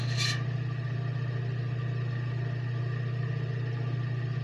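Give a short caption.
Bandsaw running with a steady motor hum, its blade cutting into wood in two stretches.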